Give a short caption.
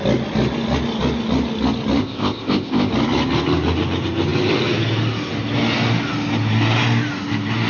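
Heavy diesel dump trucks on the road. One passes close with a fast pulsing engine note.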